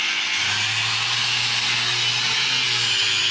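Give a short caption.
Handheld angle grinder with a sanding disc running steadily while it sands a wooden door frame. Its high whine wavers slightly in pitch as the disc is pressed and moved over the wood.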